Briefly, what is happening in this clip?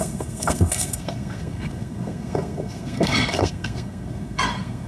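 Kitten's claws scratching and scraping at carpet and a door edge in a few scattered short bursts.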